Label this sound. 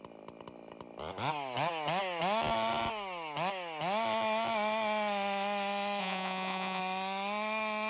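chainsaw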